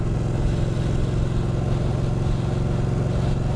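Ducati 1299 Panigale's Superquadro V-twin engine running at steady revs while the bike cruises along the road.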